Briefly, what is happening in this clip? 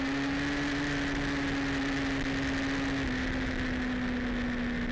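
Sport motorcycle engine, heard from the machine's own fairing, pulling hard on track: the engine note climbs and falls with throttle and gear changes.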